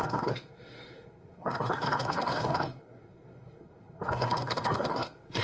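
Shisha (hookah) water bubbling as smoke is drawn through the hose: three pulls of about a second each, roughly two seconds apart, with a short fourth burst near the end.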